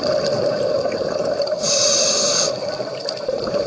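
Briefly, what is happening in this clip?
Scuba diver breathing through a regulator underwater.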